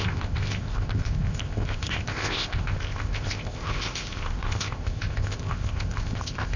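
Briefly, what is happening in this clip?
Close-miked chewing and mouth sounds of eating rice and egg curry by hand, dense with wet smacks and clicks.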